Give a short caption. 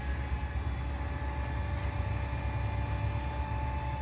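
Truck-mounted crane's diesel engine running steadily with a humming whine as it hoists a cut tree section.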